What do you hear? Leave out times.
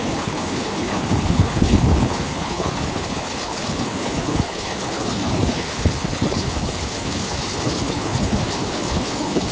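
Small waterfall pouring into a river pool: a steady rush of falling water, with low gusts of wind on the microphone.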